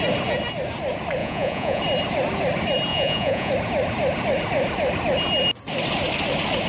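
Emergency vehicle siren on a rapid yelp, about four rising sweeps a second, cutting out for a moment about five and a half seconds in.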